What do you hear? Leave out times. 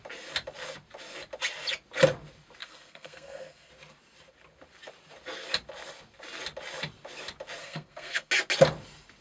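Spyderco Para Military 2 knife's Maxamet blade slicing through thick twisted rope in a weighted cutting rig.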